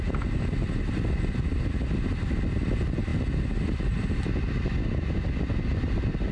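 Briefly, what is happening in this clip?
Steady low rumbling noise of shrimp simmering in a covered pan on a cooktop, with a faint steady whine above it.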